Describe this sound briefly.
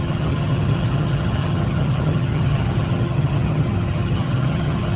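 Light single-engine propeller aircraft's piston engine and propeller droning steadily at cruise, heard from inside the cockpit.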